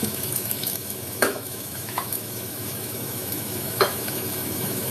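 Sliced onions sizzling in oil and ghee in a pressure cooker, stirred with a wooden spatula, with a few sharp clicks over the steady frying. The onions are well fried.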